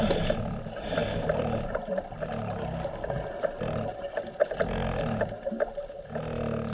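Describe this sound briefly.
Muffled underwater rumble and water rush heard through a camera's waterproof housing as it moves through the sea, with scattered small clicks.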